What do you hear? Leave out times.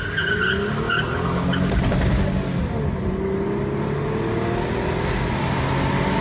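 Toyota Camry V6 engine at full throttle, pulling hard from a standstill inside the cabin.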